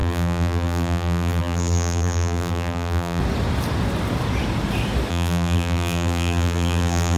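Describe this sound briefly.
Road traffic beside the walkway.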